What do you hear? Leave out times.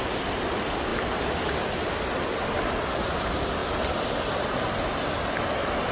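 Steady rushing of a waterfall and its creek, growing slowly louder, with a few faint footsteps on the dirt trail.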